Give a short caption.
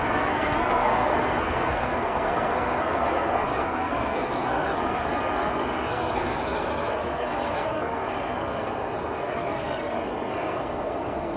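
Intermodal container freight train rolling past at a distance behind a diesel locomotive, a steady rumble that slowly fades. Small birds chirp in short bursts over it.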